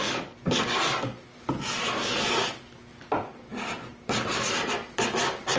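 A sharpened putty knife used as a hand scraper, shaving a curly maple board in about seven rasping push strokes, each under a second, some starting with a sharp click as the edge bites. The hooked edge is taking an aggressive cut and lifting curled shavings.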